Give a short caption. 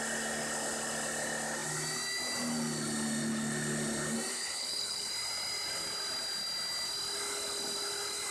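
Homemade concrete-frame CNC milling machine cutting an aluminium bar with an end mill: a loud, steady machining noise with a spindle whine.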